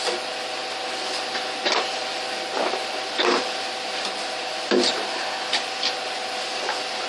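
A few knocks and bumps, three of them sharper, as a person moves about right next to the microphone. A steady low electrical hum runs underneath.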